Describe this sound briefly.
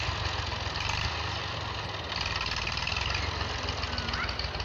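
Farm tractor engine running steadily as it pulls a cultivator through the soil.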